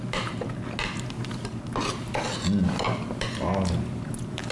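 Chopsticks and spoons clicking and scraping against dishes as several people eat, with about half a dozen sharp clinks. There are two brief murmurs partway through.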